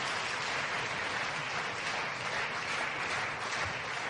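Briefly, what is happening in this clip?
Audience applauding after a comedy sketch.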